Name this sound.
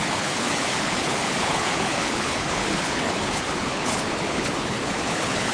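rushing water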